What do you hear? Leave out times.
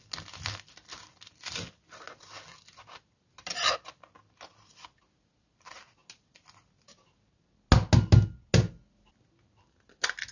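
A crisp toasted sandwich being cut with a knife on a wooden board: scraping, crunching strokes through the toast.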